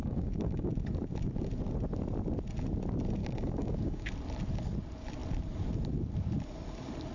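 Wind buffeting the microphone while a mountain bike is ridden, a loud, uneven low rumble with scattered light clicks. It eases a little about four and a half seconds in and again near the end.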